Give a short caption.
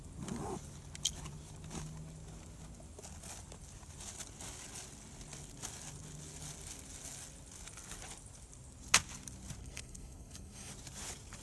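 Gear being unpacked from a canvas rucksack onto a ground sheet: rustling of canvas and plastic packaging, with a few sharp clicks and knocks as items are set down.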